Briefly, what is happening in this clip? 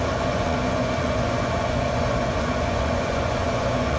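Steady hum of a pellet grill's combustion fan running, a constant motor drone with a few steady tones and no changes.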